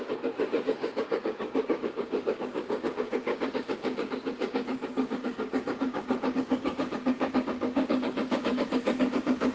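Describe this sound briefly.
BR Standard Class 4 4-6-0 steam locomotive approaching under power, its two-cylinder exhaust chuffing in a fast, steady beat that grows steadily louder as it nears.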